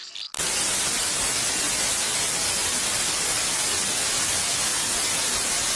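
Loud, even white-noise static hiss that cuts in abruptly about half a second in and cuts off just as suddenly near the end.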